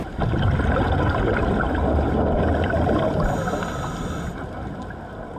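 Underwater sound picked up by a diving camera: a muffled low rumble with gurgling bubbles and small clicks, fading out towards the end. A guitar chord rings out at the very start.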